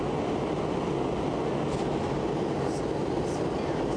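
Steady cabin noise of an MD-88 airliner in flight, heard from a passenger seat: the even rumble of its rear-mounted Pratt & Whitney JT8D turbofans blended with airflow over the fuselage.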